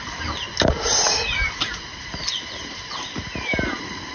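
Birds calling in the background, a series of short falling whistles, with one sharp click about a second in.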